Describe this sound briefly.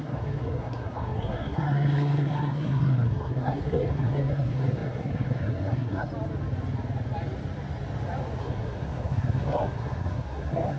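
Busy street-market ambience: a steady rumble of traffic under scattered passing voices.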